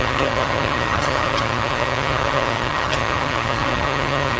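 Steady mechanical whir and hum, with a few faint clicks.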